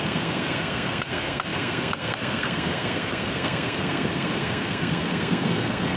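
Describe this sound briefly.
Steady rushing of a nearby river, with two brief clusters of sharp clicks or knocks.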